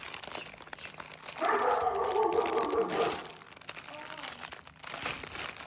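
Plastic packaging crinkling as wrapped items are handled. A drawn-out voice-like sound of about two seconds is heard over it in the middle.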